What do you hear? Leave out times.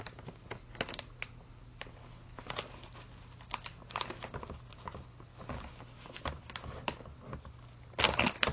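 Snack bag being crinkled and pulled at while being worked fully open.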